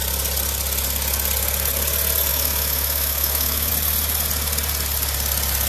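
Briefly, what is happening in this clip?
The Kohler Magnum 18 hp opposed-twin engine of a Deutz-Allis 1918 Ultima garden tractor running steadily.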